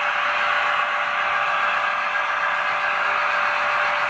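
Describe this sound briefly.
HO-scale Intermountain GP10 model diesel locomotives running together in a consist along the track, giving a steady, even mechanical running noise with a steady whine.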